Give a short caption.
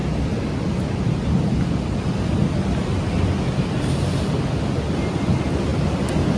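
Steady rushing of fast-flowing river water, an even noise that is strongest low down.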